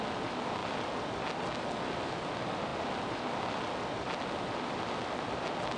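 Steady, even background noise of a gym during a basketball game, with a few faint, brief sounds from the play on the court.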